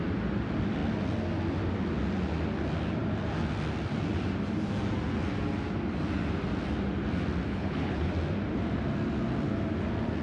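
A pack of motocross dirt bikes racing together around an indoor arena track, their engines blending into one loud, steady din under the hall's metal roof.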